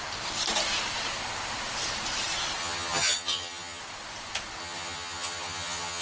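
A kitchen knife knocking against a cutting board a few times while raw chicken is handled, with a sharp double knock about half a second in and the loudest knock about two and a half seconds in, over a steady low hiss.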